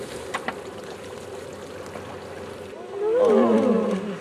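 A walrus calling: one loud call near the end that falls in pitch, over a steady low hum.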